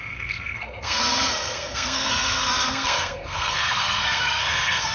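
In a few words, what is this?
toy excavator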